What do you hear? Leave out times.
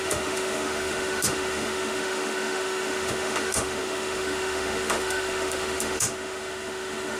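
Welding a steel exhaust baffle seam by fusing the joint with a little filler rod: a steady electrical hum, broken by a few sharp clicks and taps.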